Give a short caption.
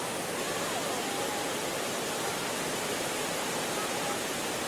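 Waterfall pouring over rocks: a steady rush of falling water.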